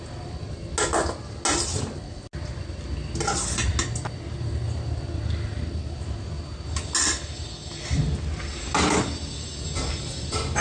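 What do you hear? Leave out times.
A steel serving spoon clinking and scraping against a stainless steel pan and a ceramic plate as food is dished out: irregular sharp clinks, a few much louder than the rest.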